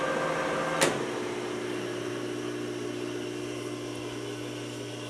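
Emco Maximat V13 metal lathe running with a steady hum. A sharp click comes just over half a second in; the hum then changes and slowly fades as the spindle runs down.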